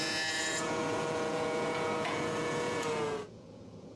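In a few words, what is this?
jointer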